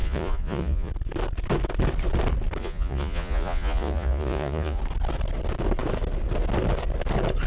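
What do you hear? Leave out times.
Close-miked chewing of finely crushed ice: a dense, continuous crackle of many small crunches.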